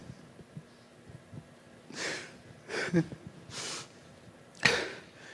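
A man's faint breaths and sighs over near silence, several in all, the sharpest about four and a half seconds in.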